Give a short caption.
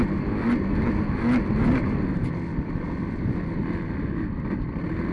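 Engine of a small dirt-track racing vehicle heard onboard, running hard and loud.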